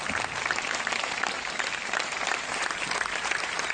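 Audience applauding steadily: many hands clapping together as a dense patter, with individual claps standing out close by.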